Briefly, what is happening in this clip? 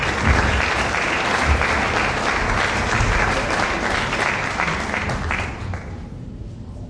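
Audience applauding steadily.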